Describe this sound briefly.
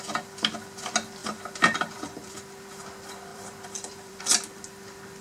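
Irregular light clicks and rattles of hands and a small screwdriver working loose the cabin of a Huina K336 RC hydraulic excavator model and lifting it, with a faint steady hum underneath.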